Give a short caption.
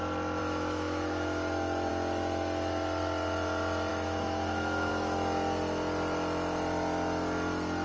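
Air compressor running steadily to feed a paint spray gun, a humming, whining motor with a hiss of air over it.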